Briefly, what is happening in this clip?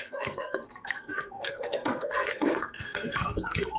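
Close-up wet eating sounds: a hand squishing and mixing rice with curry gravy, and chewing with many small wet mouth clicks.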